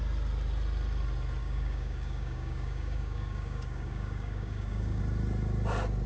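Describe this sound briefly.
Porsche 996's 4.0-litre flat-six engine running steadily.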